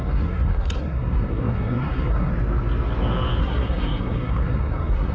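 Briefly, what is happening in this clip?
Steady low rumble of a car cruising on an expressway, heard from inside the cabin: tyre and engine noise with no change in pace.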